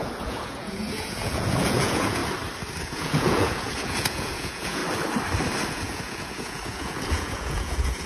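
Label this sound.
firework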